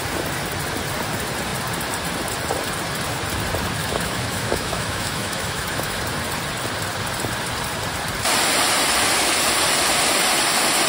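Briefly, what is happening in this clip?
Steady rushing water, an even hiss with no tones.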